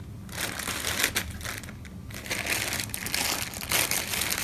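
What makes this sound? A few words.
plastic bag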